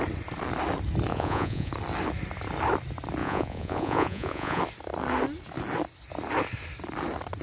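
Footsteps crunching on packed snow, about two to three steps a second, with a short pitched cry about five seconds in.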